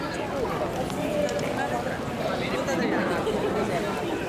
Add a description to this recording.
Giardini at Biennale Venezia, recorded with Zoom H6